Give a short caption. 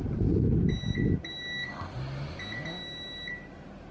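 ANENG AN-999S bench multimeter's continuity buzzer beeping on and off in a steady high tone, in several short and longer stretches, as the test probe touches points on a small circuit board.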